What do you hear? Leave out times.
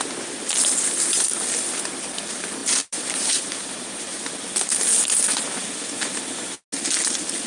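Footsteps crackling through dry leaf litter.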